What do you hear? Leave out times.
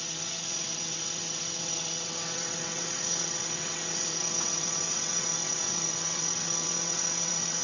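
Brushless motor and drone-scale propeller on a thrust test stand, running steadily at about 5,000 RPM: a faint, even hum with a thin high tone above it.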